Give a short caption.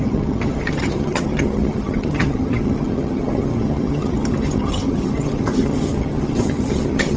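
A person chewing and biting french fries close to the microphone: soft, faint mouth sounds with small scattered crunches. A steady low hum runs underneath.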